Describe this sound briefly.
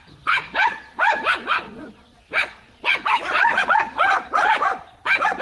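Small dogs barking at goats in high-pitched yaps, in quick runs of several barks with short pauses between.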